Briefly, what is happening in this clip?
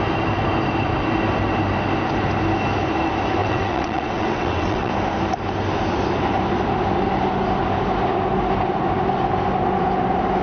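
Electric light-rail train running steadily across a bridge: a continuous rumble with a steady hum.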